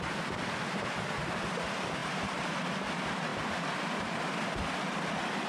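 Steady rushing of a waterfall and creek, growing slightly louder toward the end, with a few faint footsteps on a dirt trail.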